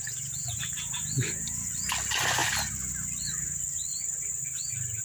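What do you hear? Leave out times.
Water sloshing and splashing around a man wading waist-deep through a swampy pond.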